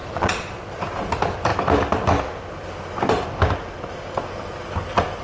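Irregular sharp clicks and knocks, densest and loudest in a cluster about one and a half to two and a half seconds in, with a few scattered ones after, over a steady low hum.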